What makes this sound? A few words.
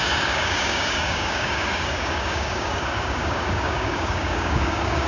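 jet engine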